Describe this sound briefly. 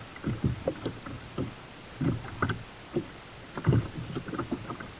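Choppy sea water slapping and knocking against the hull of a plastic sit-on-top fishing kayak in irregular surges.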